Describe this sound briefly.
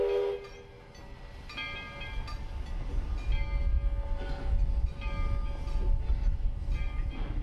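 Steam whistle of Virginia & Truckee No. 25, a 4-4-0 steam locomotive, blowing the grade-crossing signal: two long blasts, a short one and a final long one. Before and after the whistle comes the rumble and rhythmic clatter of the train rolling over the crossing.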